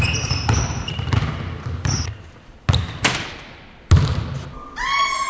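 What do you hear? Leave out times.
A basketball dribbled on a hardwood gym floor, with short sneaker squeaks.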